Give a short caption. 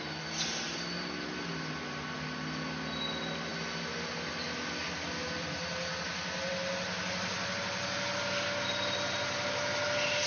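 Canadian Pacific diesel locomotives passing slowly, their engines running with a steady low drone and a whine that climbs slowly in pitch.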